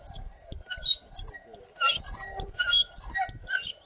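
Hand-turned corn mill being worked to grind corn, giving repeated scraping strokes a few times a second with short, high squeaks.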